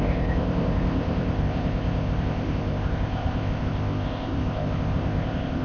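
Cummins ISX diesel engine of a Kenworth T800 tractor-trailer running steadily under way, heard from inside the cab as a low, even drone.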